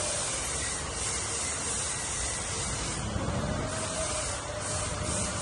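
A hand rubbing a baby macaque's cloth-covered belly: soft swishing strokes that come and go several times, over a steady background hiss with a faint wavering tone.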